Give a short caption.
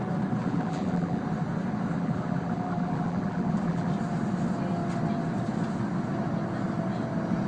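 Cabin noise inside an E2 series Shinkansen running on its elevated track: a steady rumble with a faint whine that slowly falls in pitch as the train slows on its approach to a station.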